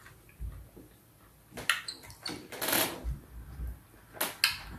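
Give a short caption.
Eating noises as okra soup and fufu are eaten by hand: scattered wet mouth clicks and smacks.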